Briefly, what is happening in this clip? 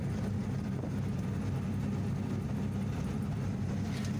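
A vehicle's engine running steadily at cruising speed, heard from on board as it drives along a road, with a low, even drone and road noise.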